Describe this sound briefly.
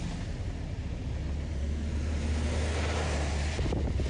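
Steady low rumble and rushing noise of a vehicle driving on a wet road, with wind buffeting the microphone.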